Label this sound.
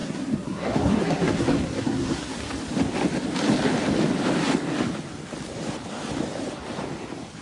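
wind noise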